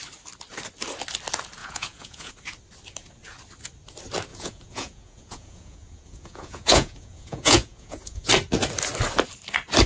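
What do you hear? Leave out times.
Glossy slime squeezed, pressed and stretched by hand, making irregular sticky crackles and pops in clusters, with a couple of quiet pauses between them.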